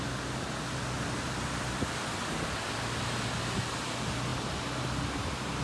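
Steady rush of ocean surf and wind, with a low steady hum underneath and a couple of faint clicks.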